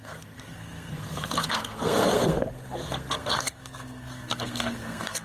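Glossy catalogue pages being handled and turned: paper rustling and crinkling, with a louder swish of a page turning about two seconds in.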